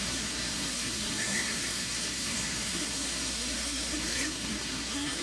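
Thermwood CNC router spindle running as its bit carves a wooden leg turned on the rotary axis: steady machine noise with a pulsing low hum, the high part of the sound changing about four and a half seconds in.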